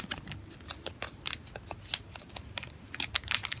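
Origami paper being folded and creased between the fingers: an irregular run of short crinkles and crackles.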